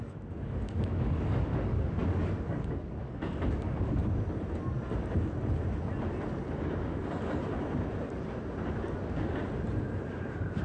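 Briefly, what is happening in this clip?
Loud rumble and rattle of a New York City subway train running at speed through the tunnel, heard from inside the car, with the clatter of wheels over the track.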